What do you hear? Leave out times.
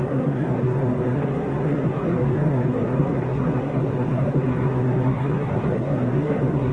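Steady road and engine noise inside a moving car's cabin, even in level throughout.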